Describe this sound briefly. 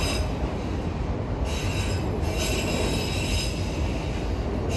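Long freight train rolling past.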